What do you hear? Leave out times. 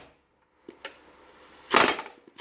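Pneumatic impact wrench (air gun) hammering on the nut of a rusted pulley: a few short bursts.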